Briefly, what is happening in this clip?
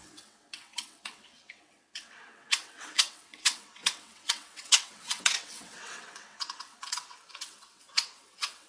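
Rapid, irregular sharp clicks and taps of a small screwdriver working the screws of a plastic 2.5-inch drive caddy, with the caddy being handled.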